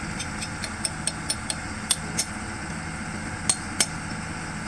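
Old Sumitomo excavator's diesel engine running steadily, with sharp clicks and knocks over it: a quick run of light clicks in the first two seconds, then louder single knocks about two and four seconds in.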